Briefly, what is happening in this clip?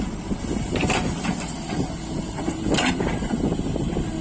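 Tractor diesel engine running under load while pulling a loaded trolley, a dense steady rumble.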